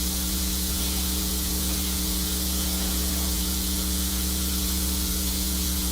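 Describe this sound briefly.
Steady low electrical hum with a constant hiss above it, unchanging and with no other sound.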